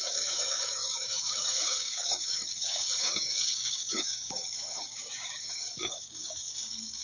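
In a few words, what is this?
hose spray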